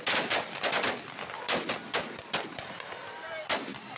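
Firecrackers packed into a burning Dussehra effigy going off in rapid, irregular bangs over a steady crackle. The bangs are dense at first and grow sparser toward the end.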